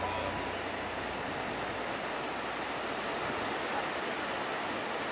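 Ocean surf washing and breaking, a steady hiss of water noise.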